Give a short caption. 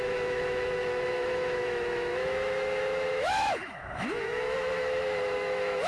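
FPV quadcopter's motors and propellers whining at a steady pitch, picked up loud and close by the onboard camera.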